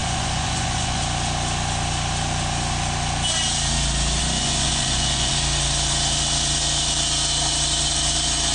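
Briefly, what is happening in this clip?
Portable band sawmill's engine running steadily.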